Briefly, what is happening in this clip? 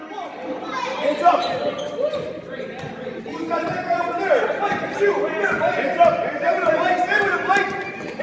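A basketball bouncing on a gym court amid many overlapping voices talking and calling out, echoing in a large gymnasium.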